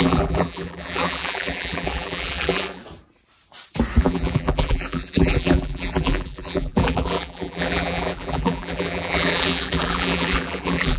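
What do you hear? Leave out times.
Irregular rustling and scraping of plastic wrap and cardboard packaging being handled by hand.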